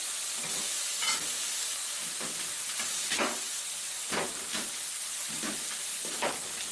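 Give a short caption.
Diced onion and tomato sizzling in oil in a nonstick frying pan.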